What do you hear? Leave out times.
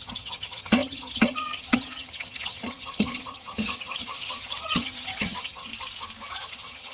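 Garlic, ginger and onion sizzling in hot oil in a wok, with a metal ladle scraping and clinking on the pan as it stirs.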